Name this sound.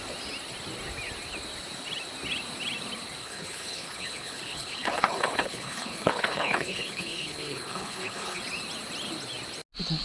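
spotted deer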